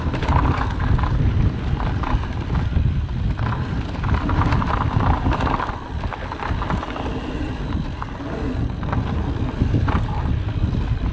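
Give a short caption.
Mountain bike riding along a dirt forest singletrack: tyres rolling on the dirt and the bike rattling and knocking over bumps, with a steady rumble of wind on the microphone.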